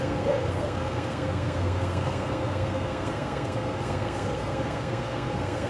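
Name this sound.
room hum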